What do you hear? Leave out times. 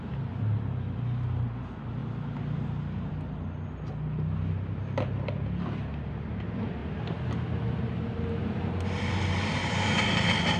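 Asatron portable FM radio, powered from a phone charger in place of its two batteries, giving a low rumble with a few handling clicks.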